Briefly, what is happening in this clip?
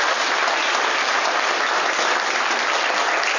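Audience applauding: a room full of people clapping steadily and loudly.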